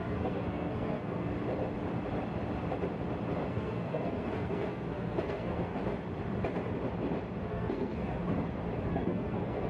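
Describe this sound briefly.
Running noise inside a JNR 113-series electric train carriage under way: a steady rumble of steel wheels on the rails, with a faint hum that slowly drifts in pitch.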